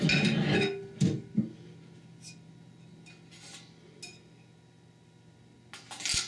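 Steel transmission parts clinking and rattling as a Ford E4OD direct clutch drum is handled on and lifted off a spring-compressor foot press. There is a jangly clatter at first, a sharp metallic click about a second in, a few light ticks, then a longer metallic rattle near the end.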